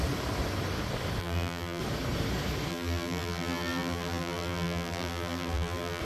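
Steady rumbling ride noise from a motor scooter on the move: engine and road noise with wind buffeting the microphone.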